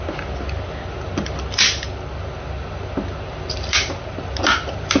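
Kitchen scissors snipping into a whole halibut as it is cleaned: four sharp snips, one about two seconds in and three close together near the end, over a low steady hum.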